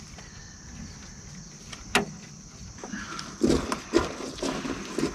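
Small metal-on-metal clicks and knocks of driveshaft U-joint bolts being handled and fitted at a truck's rear axle yoke: one sharp click about one and a half seconds in, then a run of lighter clicks in the second half, over a steady high-pitched hiss.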